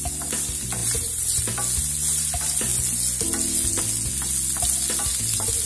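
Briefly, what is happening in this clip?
Sliced garlic and green chillies sizzling in hot oil in a nonstick frying pan, a steady hiss, while being stirred with scattered clicks of the spatula against the pan.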